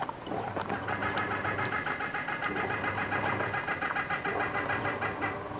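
Fingers pulling and handling sticky jackfruit bulbs, with a few soft clicks and tears. From about half a second in, a loud, rapid, evenly repeating pulsing sound takes over and lasts about four and a half seconds.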